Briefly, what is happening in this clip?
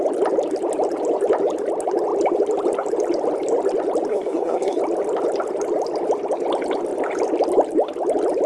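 Steady, dense bubbling of water with a low, even rush.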